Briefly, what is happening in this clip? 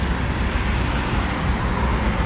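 Street traffic.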